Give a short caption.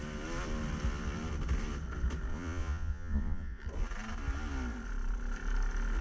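Yamaha YZ250 two-stroke single-cylinder dirt bike engine, heard from the rider's camera, revving up and down constantly as the throttle is worked over rough trail, with heavy rumble underneath.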